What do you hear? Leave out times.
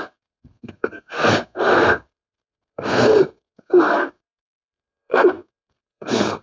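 A person crying, in a string of about eight short, gasping sobs with pauses between them.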